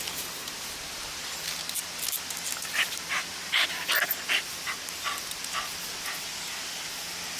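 Shiba Inu panting right at the microphone: a run of short breaths, about three a second, loudest near the middle of the run.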